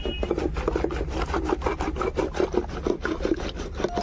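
A hand-spun dal ghotni (churning stick) whisking thick curd in a steel pot: rapid rhythmic sloshing and scraping, several strokes a second. The curd is being whipped to a froth for lassi.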